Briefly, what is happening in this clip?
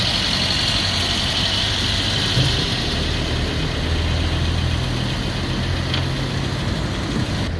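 Queued cars idling, a steady low engine hum under street traffic noise.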